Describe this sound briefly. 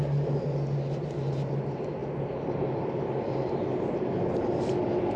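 A steady engine drone, its low hum slowly sinking in pitch, over a constant rushing noise.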